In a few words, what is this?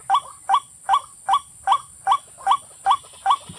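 bird call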